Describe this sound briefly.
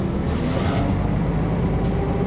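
MAN NG 262 articulated bus's diesel engine running steadily under way.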